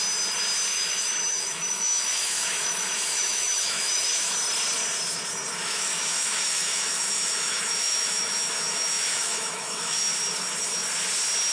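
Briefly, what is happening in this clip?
AS-330 Puma helicopter running on the ground, rotors turning, with a loud, steady high-pitched turbine whine from its twin Turbomeca Turmo turboshafts over the rotor noise.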